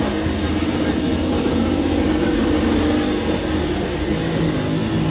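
A motor running steadily: a low hum under a constant hiss.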